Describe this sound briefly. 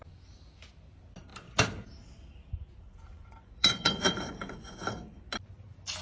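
Metal clinks and knocks around a gas stovetop.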